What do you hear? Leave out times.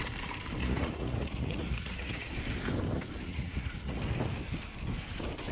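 Wind buffeting the microphone over the steady rumble and rattle of a Vitus Sommet mountain bike riding a trail.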